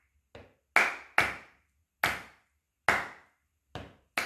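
Hand claps beating out a short rhythm exercise in 4/4, about seven sharp claps at uneven spacing, two of them softer.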